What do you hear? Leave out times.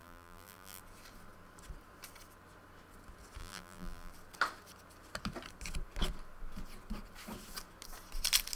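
Trading card pack wrapper being crinkled and torn open by hand, with cards being handled.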